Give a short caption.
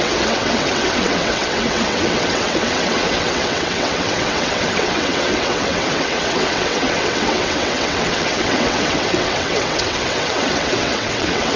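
Water splashing and pouring steadily from a wooden water-scooping wheel (Wasserschöpfrad) as it turns, an even rushing with no breaks.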